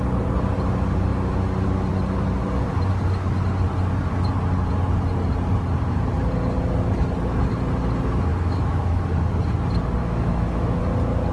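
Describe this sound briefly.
Car engine running steadily at road speed, with wind and road noise; the engine note shifts in pitch a few times.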